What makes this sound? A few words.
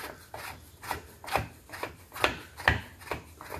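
cam bearing driver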